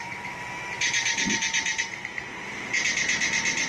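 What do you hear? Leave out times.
Home-built electro-fishing inverter running on test.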